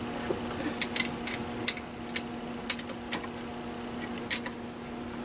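Small metal hardware clinking in the hands, a bolt, washers and the metal lug of a heavy battery cable, giving a string of sharp light clicks from about half a second in to about four and a half seconds in. A steady low hum runs underneath.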